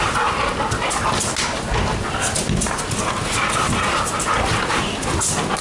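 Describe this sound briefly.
Two Weimaraners playfighting: quick, repeated dog panting, with a few sharp clicks and low thumps as they wrestle on the dog bed.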